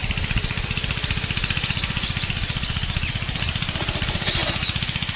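Hand hoe chopping and scraping into dry, cracked soil, a few soft scrapes and knocks near the end, over a steady low rumble.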